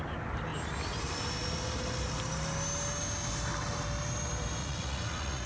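FMS 50 mm electric ducted fan of a radio-controlled model plane whining in flight; its pitch rises about half a second in, then holds steady, over a low rumble.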